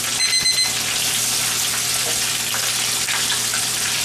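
Catfish fillets deep-frying in a pot of oil, a steady sizzle as the fish reaches doneness. About half a second in, a timer beeps four quick times.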